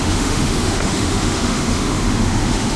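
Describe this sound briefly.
Steady rush of river water spilling over a small cascade, with wind rumbling on the microphone.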